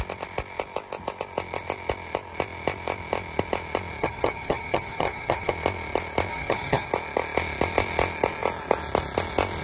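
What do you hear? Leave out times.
G.B. 5 cc model diesel engine with an R/C carburettor, swinging a 12 x 4 nylon propeller, running steadily at high speed.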